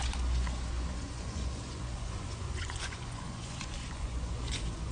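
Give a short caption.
Large freshwater mussel shells clicking, crunching and scraping as they are handled and set down on dry grass.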